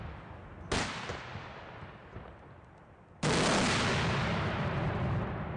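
Daytime fireworks shells bursting overhead. A single sharp bang comes about half a second in and dies away; then, about three seconds in, a sudden dense barrage of blasts starts and stays loud.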